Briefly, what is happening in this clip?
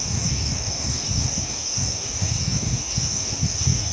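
A steady, high-pitched insect chorus of crickets or cicadas drones without a break.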